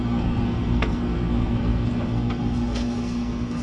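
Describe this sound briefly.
A steady low motor hum with a few light clicks and taps over it.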